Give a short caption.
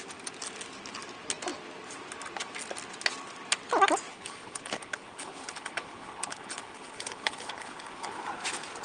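Metal tools and the aluminium casing of a Nissan Leaf battery module clicking, tapping and clinking as they are handled, in irregular sharp ticks.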